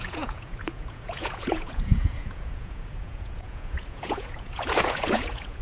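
A hooked bream splashing at the water's surface beside a small boat: a few short splashes early on, a dull knock a little under two seconds in, and the biggest burst of splashing about four to five seconds in.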